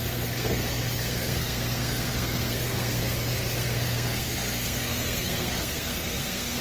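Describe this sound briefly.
Blueberry sorting and packing line running.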